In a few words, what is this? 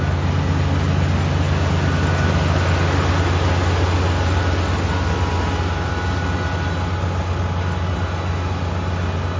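combine harvester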